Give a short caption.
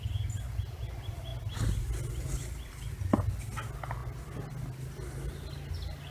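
Low wind rumble on the microphone outdoors.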